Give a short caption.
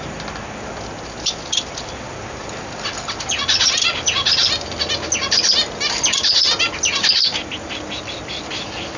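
A small caged finch chirping in several bursts of rapid high notes, separated by quieter stretches. Occasional wing flutters and light taps come as it hops about the cage.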